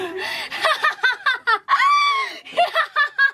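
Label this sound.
woman's voice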